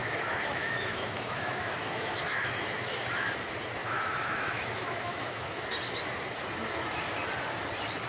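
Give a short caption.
Outdoor background noise with crows cawing a few times, spread through.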